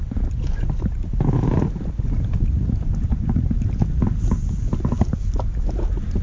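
Wind buffeting the microphone with a heavy low rumble, over many small splashes and knocks as a fish is netted at the side of an inflatable boat.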